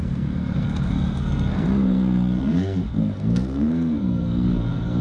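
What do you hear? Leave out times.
An off-road vehicle's engine revving up and down again and again while it is driven along a rough dirt trail.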